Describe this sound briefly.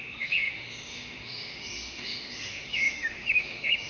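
Birds chirping in recurring clusters of quick, high notes, over a faint steady low hum.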